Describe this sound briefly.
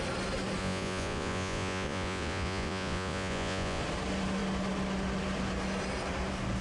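Downtown street traffic.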